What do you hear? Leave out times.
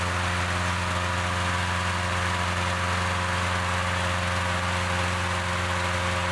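Petrol-engined inflator fan being pull-started: a few short tugs on the cord.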